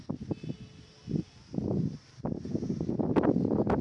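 Wind buffeting the phone's microphone in irregular low gusts, growing louder and more continuous about halfway through.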